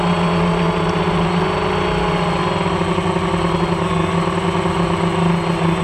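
Aircraft engine running steadily, a loud even hum heard from on board in flight.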